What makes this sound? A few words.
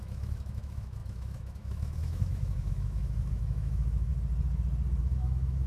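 pickup truck engine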